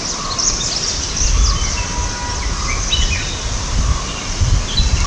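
Birds chirping and calling in the trees, with gusts of wind buffeting the microphone, strongest about one and a half seconds in and again about four and a half seconds in.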